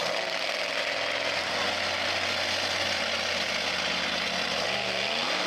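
Monster truck engine running hard under throttle, with a rising rev about five seconds in as the truck climbs and bounces over a dirt mound.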